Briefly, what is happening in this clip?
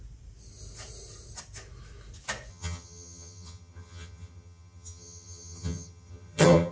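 Small metal pieces being handled on a Brown & Boggs No. 102 cast-iron sheet-metal brake: light clicks and metal rubbing.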